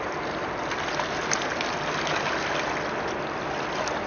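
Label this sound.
water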